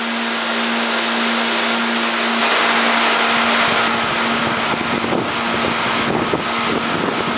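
Steady mechanical drone of the lobster warehouse's pumps, loud, with a constant hum under a wash of noise; the noise swells louder for about a second around three seconds in.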